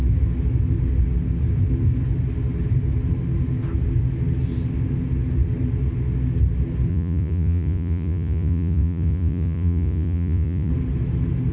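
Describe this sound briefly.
Cabin noise of an ATR 72-600 taxiing after landing: its Pratt & Whitney PW127 turboprop engines and propellers run with a steady low drone and several even humming tones.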